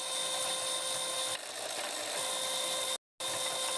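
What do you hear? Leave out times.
Homemade motorized wire stripper running: a heater fan motor driving the stripping rollers through a #25 chain and sprockets, a loud steady mechanical whir with a whine that comes and goes.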